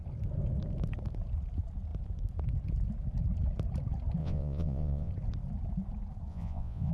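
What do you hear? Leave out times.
Underwater sound picked up by a camera submerged over a coral reef: a steady low rumble of water movement, with scattered sharp clicks and crackles.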